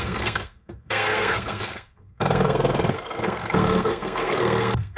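Handheld electric drill running in three bursts of a second or more, each starting abruptly, working a sanding attachment around the edges of freshly cut cable holes in a plywood bulkhead.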